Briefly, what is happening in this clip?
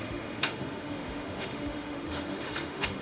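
Notched steel tubes handled on a concrete floor: several sharp metallic clinks and light scrapes as the pieces are knocked together and fitted into place for welding.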